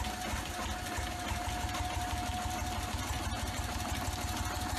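Antique Bessemer stationary engine running steadily with a rapid, even exhaust beat while belt-driving a dynamo under electrical load, with a faint steady whine above it.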